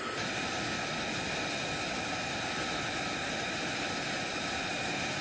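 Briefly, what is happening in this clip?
Jet engines whining steadily on an airfield, a loud even rush with several high steady tones. The sound changes abruptly a few times as different shots are cut together.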